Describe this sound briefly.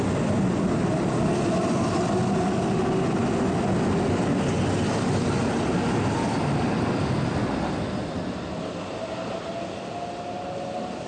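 Keihan 7000-series electric train pulling out and accelerating past: wheels rumbling on the rails, with the traction motors' whine rising slowly in pitch.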